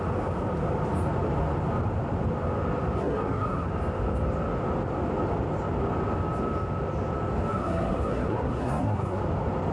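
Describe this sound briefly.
Duewag B80D light-rail car running between stops.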